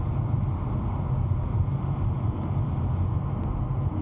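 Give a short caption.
Steady low rumble of tyres and engine heard from inside a car driving at motorway speed.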